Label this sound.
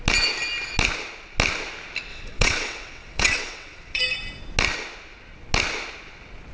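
pistol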